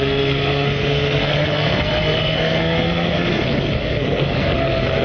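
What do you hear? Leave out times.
Race car engine, the 2.0-litre Ford four-cylinder of a March 83S Sports 2000, at full racing effort from the open cockpit.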